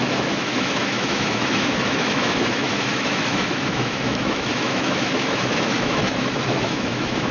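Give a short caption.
Hurricane wind and heavy rain blowing across the microphone.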